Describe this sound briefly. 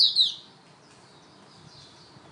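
Caged white-eye (mata puteh) singing in about six bursts of rapid, high chirping notes.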